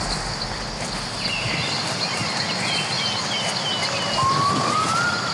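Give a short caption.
Forest ambience: a steady high insect drone.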